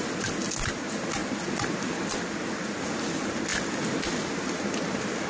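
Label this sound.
hand tool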